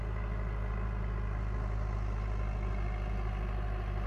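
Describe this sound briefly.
Heavy diesel engine of earthmoving machinery running steadily with a deep, even hum.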